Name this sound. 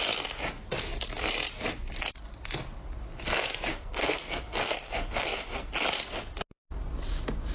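slime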